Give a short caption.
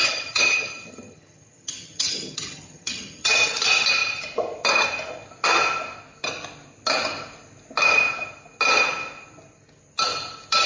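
Serving utensils clinking against a bowl as a salad is tossed: repeated sharp clinks that ring briefly, coming in quick clusters of two to four with short pauses between.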